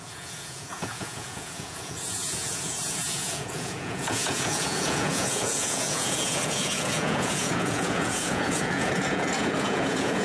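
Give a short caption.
LMS Stanier Black Five 4-6-0 steam locomotive approaching and passing close by, its working exhaust and motion growing steadily louder.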